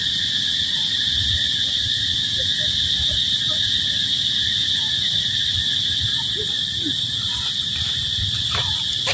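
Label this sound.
insects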